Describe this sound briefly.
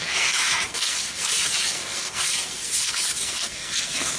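Paper towel wiping and rubbing the metal barrel of a grease gun.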